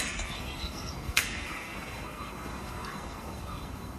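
Birds chirping faintly in scrubland, short quick calls rising and falling in pitch, over a low rumble of wind on the microphone. Two sharp clicks stand out, one just after the start and one about a second later.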